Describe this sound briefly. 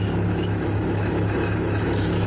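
Wood lathe running with a steady hum while a pointed turning tool cuts into the spinning wood, the scraping hiss of the cut coming and going several times.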